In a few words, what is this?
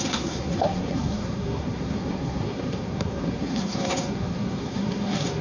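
cat rustling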